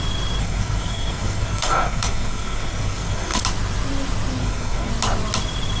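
Clicks of a computer mouse and keyboard: a few sharp clicks, mostly in close pairs, spaced one to two seconds apart, over a faint steady hum.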